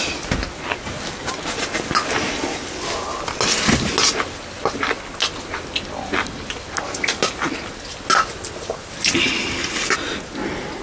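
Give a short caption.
A metal spoon clinking and scraping against a stainless steel plate as rice and curry are mixed and scooped, in scattered sharp clicks, with some chewing.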